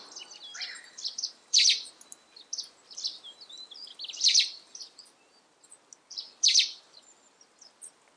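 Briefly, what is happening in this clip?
Male russet sparrow singing.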